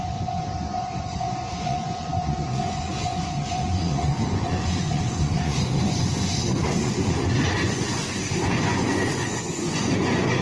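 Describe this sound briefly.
A Japanese level-crossing warning bell rings steadily.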